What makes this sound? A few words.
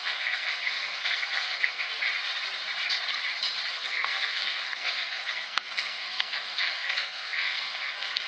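rain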